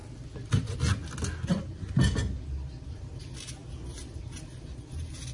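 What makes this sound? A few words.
kitchen knife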